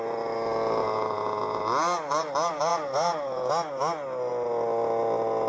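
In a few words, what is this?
RC car engine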